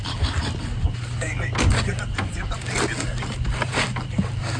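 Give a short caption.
A steady low drone with scattered knocks and clicks.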